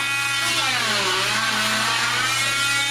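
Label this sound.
cast saw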